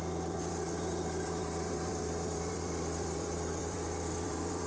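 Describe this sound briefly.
John Deere 1025R compact tractor's three-cylinder diesel engine running at a steady speed, heard up close from the operator's seat.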